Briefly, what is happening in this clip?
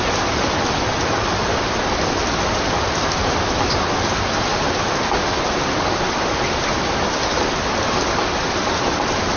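Steady rain falling: an even hiss with scattered sharper drop ticks.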